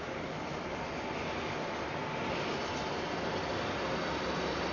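Steady city rumble, growing slightly louder toward the end, with no distinct firework bangs.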